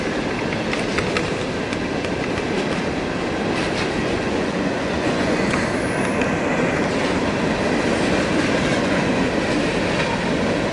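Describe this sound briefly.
Empty steel coke hopper cars of a CSX freight train rolling steadily past.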